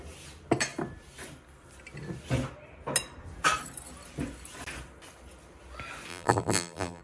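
Metal spoon clinking and tapping against a ceramic plate: about a dozen sharp clinks at irregular intervals, several in quick pairs.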